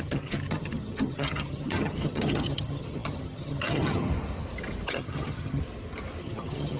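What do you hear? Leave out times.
Steel lock-rod handles on a semi-trailer's rear swing doors being unlatched by hand: a run of metal clicks, clanks and rattles.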